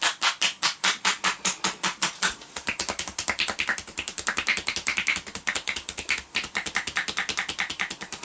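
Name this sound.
massage tapping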